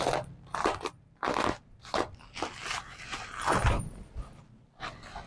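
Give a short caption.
Bubble wrap packaging being handled and pulled apart by hand, crinkling and crackling in irregular bursts with short pauses between them.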